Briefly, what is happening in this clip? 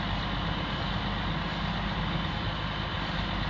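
Heavy truck's diesel engine running steadily.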